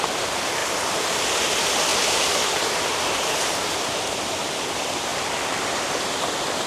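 Waterfall's falling water, a steady even rushing noise.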